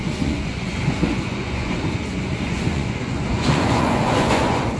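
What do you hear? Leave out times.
Running noise of the KA Malabar passenger train heard inside an Ekonomi Premium coach while it travels.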